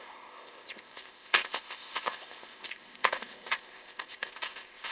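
Sheets of newspaper being spread out and smoothed over a table, rustling and crinkling in quick, irregular crackles.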